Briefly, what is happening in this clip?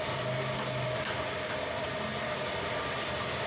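A steady mechanical hum over a background of general noise, with a few light clicks.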